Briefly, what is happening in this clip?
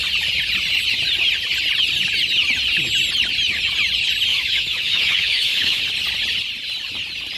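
A large flock of young kampung (Indonesian native village) chickens peeping all at once, many high calls overlapping in a dense, continuous chorus.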